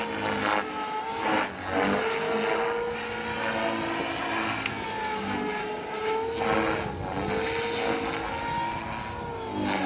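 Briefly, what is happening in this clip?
Small radio-controlled helicopter in flight, its rotor and motor whine dipping and rising in pitch over and over as it manoeuvres.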